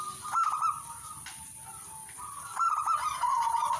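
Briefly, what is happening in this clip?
Zebra dove (perkutut) cooing.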